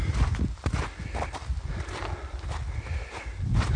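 Footsteps on snow, walking, heard as a series of uneven crunches over a low rumble.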